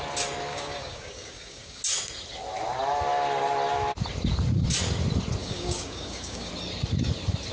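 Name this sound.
animal call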